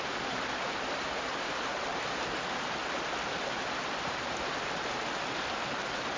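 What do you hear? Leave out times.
A steady, even hiss that stays the same throughout, with no distinct events.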